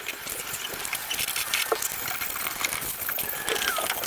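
Rubber glazing strip being pressed by hand into the groove of an aluminium frame: a steady run of faint, rapid clicking and rustling. A brief falling chirp sounds near the end.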